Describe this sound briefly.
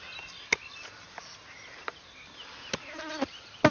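An iron digging blade striking and prising apart hard, sun-cracked mud clods, a dozen or so sharp knocks at irregular intervals.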